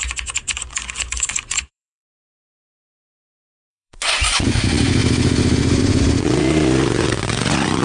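A short burst of rapid clicking and clatter, then silence, then a motorcycle engine running loudly from about three and a half seconds in, its pitch dipping and then climbing as it accelerates.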